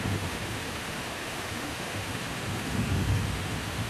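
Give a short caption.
Steady hiss of rain and small ice pellets falling.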